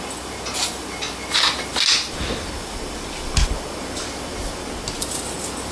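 A few light clicks and knocks of kitchen handling, a seasoning shaker and a wooden spoon against a glass mixing bowl, with one duller knock about three and a half seconds in.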